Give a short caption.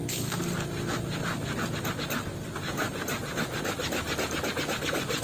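Rubber-gloved hands scrubbing a wet, soapy football shirt.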